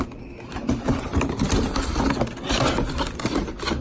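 Cardboard box being handled and opened by hand: a string of taps, knocks, scrapes and rustles, the loudest about two and a half seconds in.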